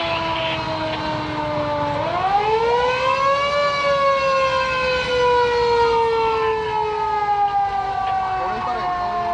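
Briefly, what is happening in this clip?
Fire truck siren wailing in slow cycles.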